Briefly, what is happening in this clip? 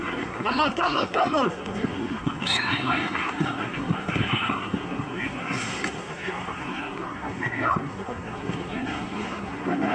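Shouts and calls of footballers during play, with no clear words, over open-air background noise. A few sharp knocks of the ball being kicked stand out.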